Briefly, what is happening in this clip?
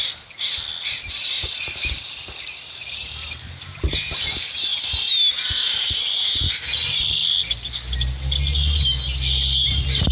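Small birds chirping and twittering on and on in high, quick calls.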